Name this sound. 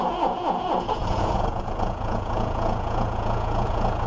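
engine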